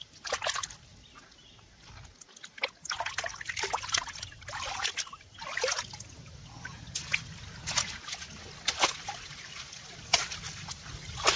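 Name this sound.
scraping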